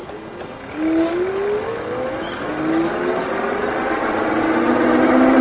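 Electric bike motor whining at full throttle from a standstill in gear 5, its pitch rising steadily as the bike gathers speed. Tyre and wind noise grow louder along with it.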